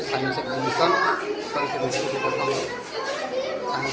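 Many children's voices talking and calling at once in a large hall: a continuous, echoing hubbub with no single voice standing out.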